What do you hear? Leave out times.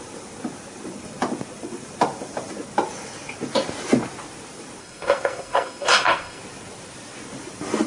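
Scattered light clicks and knocks of metal parts and hand tools as the coolant heater module is fitted to the engine.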